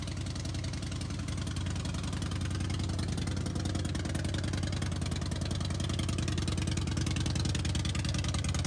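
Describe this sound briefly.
2006 Harley-Davidson Softail Deluxe trike's 88-cubic-inch (1450 cc) fuel-injected V-twin idling just after a start.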